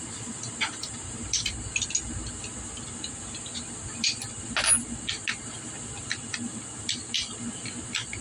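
Scattered light metallic clicks and clinks of small hardware and hand tools being handled while reassembling a scooter engine's cylinder head, about a dozen, irregular, one ringing slightly longer about four and a half seconds in, over a steady high hiss.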